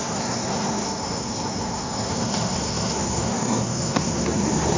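A steady, high-pitched chorus of insects trilling, with a couple of faint clicks about two and a half and three and a half seconds in.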